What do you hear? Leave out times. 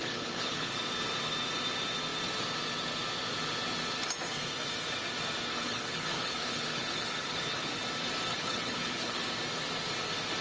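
Mattison surface grinder's segmented grinding wheel running on a plate under coolant.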